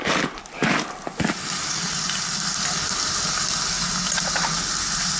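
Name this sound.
footsteps, gas stove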